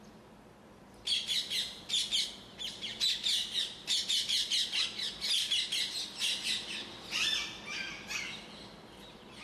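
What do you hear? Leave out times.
Parrots squawking in quick runs of harsh, repeated calls.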